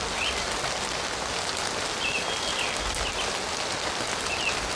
Soundscapes > Nature
Light rain falls at the edge of a meadow surrounded by forest. Morning birds call, robins, sparrows, varied thrush, ruffed grouse and others.
wet, birds, weather, field-recording